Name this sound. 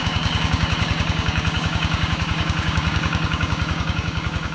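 tractor engine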